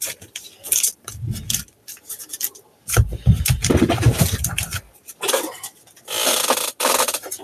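Trading cards and clear plastic card holders being handled on a tabletop: scattered clicks, rubbing and scraping, with a short rasping swish near the end.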